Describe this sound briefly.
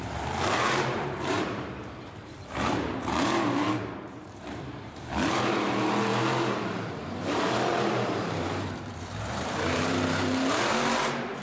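Megalodon monster truck's supercharged methanol-burning V8 revving hard in repeated bursts.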